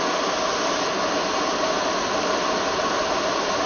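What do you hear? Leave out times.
Hot air rework station blowing: a steady hiss with a faint whine, as capacitors are reflowed onto the graphics card board.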